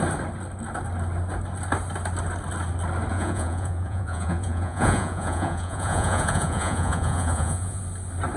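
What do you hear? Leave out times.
Tracked excavator's diesel engine running steadily while its arm tears into and crushes the wood-frame walls and roof of a house, with repeated cracks and crunches of splintering timber.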